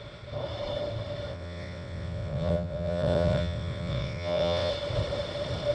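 Wind rumbling on an action camera's microphone and the scrape of snow sliding underfoot during a run down a ski slope, swelling and easing as speed changes. A faint steady hum sits under it, and a single sharp knock comes near the end.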